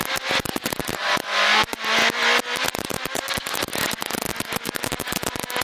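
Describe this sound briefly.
Inside the cabin of a Honda Civic rally car pulling away hard on gravel.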